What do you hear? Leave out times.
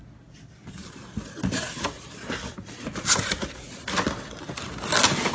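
A shoebox scraping and sliding against the cardboard of a shipping carton as it is pulled out, with rustling and irregular knocks of cardboard being handled.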